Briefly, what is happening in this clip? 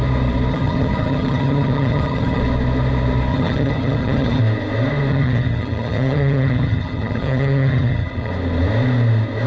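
Touring autocross race car's engine heard from inside the cockpit, loud throughout.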